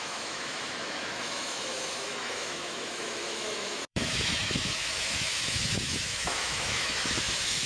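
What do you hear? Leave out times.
Oxy-acetylene cutting torch hissing steadily as it cuts steel.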